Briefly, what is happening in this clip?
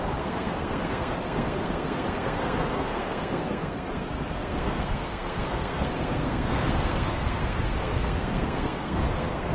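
Ocean surf surging and crashing into a rocky cove.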